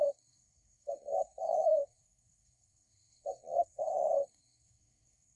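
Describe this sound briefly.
Spotted dove cooing.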